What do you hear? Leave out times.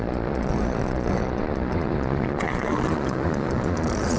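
Steady rushing of creek water below a dam, with a few brief sharper sounds over it.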